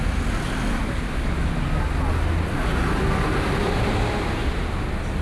Linsen N. Rd., Zhongshan Dist. - Walking on the road
Walking on the road, Environmental sounds, Traffic Sound, Binaural recordings, Zoom H4n+ Soundman OKM II
Taipei City, Taiwan, 6 February 2014, 13:36